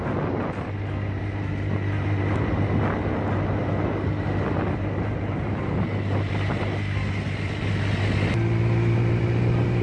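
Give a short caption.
Engine of a moving vehicle running at a steady speed, a low, even hum, with wind rushing over the microphone.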